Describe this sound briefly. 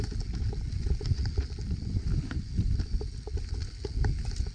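Evil Insurgent full-suspension mountain bike riding fast down a dirt trail. The tyres rumble over the ground, and the bike keeps rattling and knocking over the bumps, louder and quieter as the terrain changes.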